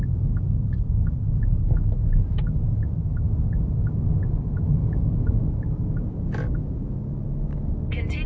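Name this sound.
turn signal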